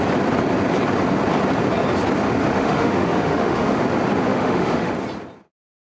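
Steady rush of engine and airflow noise inside an Airbus A319's passenger cabin in cruise. It fades out quickly about five and a half seconds in.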